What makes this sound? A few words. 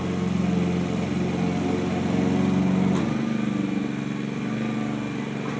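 lawn mower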